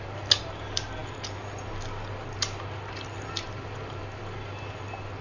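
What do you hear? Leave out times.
Close-up eating sounds: a mouthful of chicken curry being chewed.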